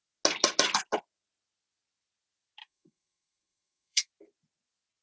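Kitchen utensils and cookware clattering: a quick run of about six sharp knocks in well under a second, then a few faint scattered clicks and taps, as chopped aromatics are tipped into a hot pan.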